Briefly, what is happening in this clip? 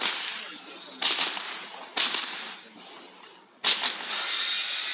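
A .22 rimfire Mini Rifle fired in quick pairs and short strings of shots, with brief gaps between strings.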